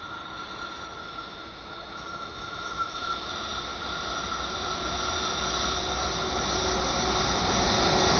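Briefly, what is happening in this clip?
ÖBB Railjet express behind a Taurus electric locomotive approaching at speed: a rising hiss from the rails and running gear that grows steadily louder, with a few faint steady high tones over it.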